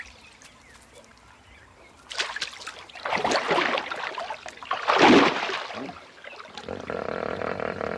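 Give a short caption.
Water splashing and sloshing in a shallow pool, in scattered bursts.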